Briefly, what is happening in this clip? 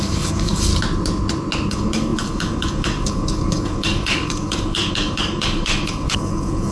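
Hand spice grinders being twisted, in two runs of rapid clicking, with a few sharp single knocks of dishes and containers.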